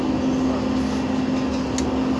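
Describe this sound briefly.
Irisbus Citelis 18 articulated bus, Iveco Cursor 8 natural-gas engine with a Voith automatic gearbox, running with a whine that glides in pitch.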